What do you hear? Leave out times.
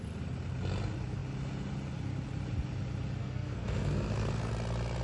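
Diesel engines of two farm tractors running steadily at high throttle while pulling against each other in a tug-of-war, labouring under heavy load.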